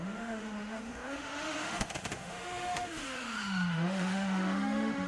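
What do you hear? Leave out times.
Turbocharged Mercedes M104 straight-six in a drift car, revving up and down hard while the rear tyres spin and squeal in a smoky burnout.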